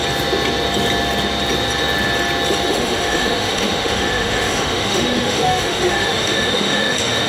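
Shredding machine running empty, its motor and rotating cutter shafts giving a steady mechanical hum with a high whine and a few light clicks.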